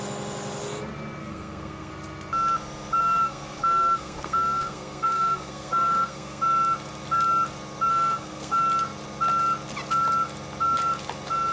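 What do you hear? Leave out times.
Volvo excavator's diesel engine and hydraulics running steadily, heard from inside the cab, with a few sharp snaps of wood as the bucket pushes over a tree.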